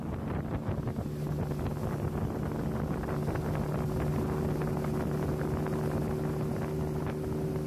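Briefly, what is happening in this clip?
Sea-Doo GTI LE personal watercraft running under way with a steady engine note.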